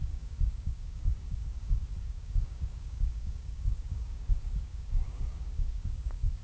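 Human heartbeat picked up by a Shure SM57 dynamic microphone with a Triton Fethead in-line preamp pressed against the chest, unprocessed except for gain: deep, low thuds about once a second over a steady low rumble.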